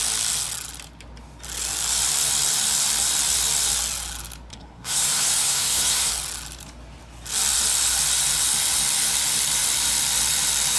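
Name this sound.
cordless ratchet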